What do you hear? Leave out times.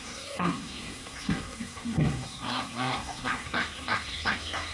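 Domestic poultry calling.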